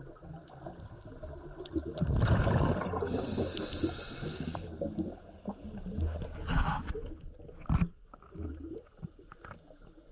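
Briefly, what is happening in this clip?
Scuba regulator breathing underwater.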